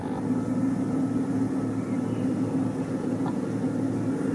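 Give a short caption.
Steady low hum over faint background hiss, with a few faint ticks now and then.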